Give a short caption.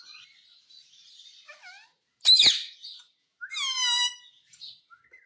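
Indian ringneck parakeet (rose-ringed parakeet) calling: bursts of short, high-pitched squawks and chirps, some sliding up or down in pitch, with pauses between them.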